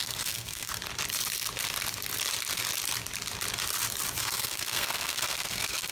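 Paper gift bag crinkling steadily as hands peel its sticker seal and unfold and handle it, a dense run of small crackles.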